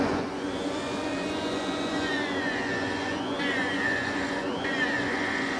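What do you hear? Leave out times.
A shop vacuum switches on and runs steadily, drawing air through a dust-collection boom arm.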